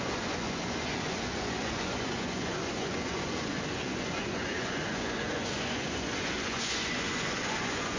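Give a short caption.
Subway train noise in an underground station: a steady, loud rumble with a faint high wheel squeal at times and a couple of short hisses.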